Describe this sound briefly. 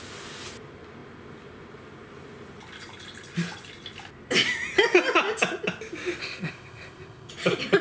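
Drink poured from a small bottle into a copper tumbler, a soft trickle.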